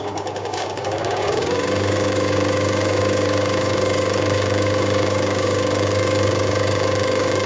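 1959 National 35mm cinema projector running with a fast mechanical clatter. About one and a half seconds in, a steady hum slides up slightly in pitch and settles, and the sound gets louder.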